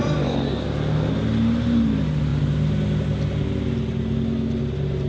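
Turbocharged 2.5-litre five-cylinder engine of a VW Golf 7.5 R, swapped in from an Audi RS3, running at low revs as the car rolls slowly along. The revs rise slightly and fall back about one and a half seconds in, then settle into a steady low idle.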